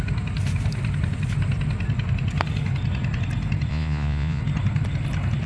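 Steady low drone of an engine running, with no change in pitch or level.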